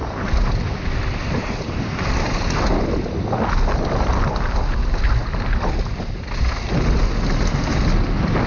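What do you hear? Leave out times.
Mountain bike ridden fast down a dirt trail: heavy wind buffeting on the bike-mounted camera's microphone over tyre rumble and the rattle of the bike over roots and bumps.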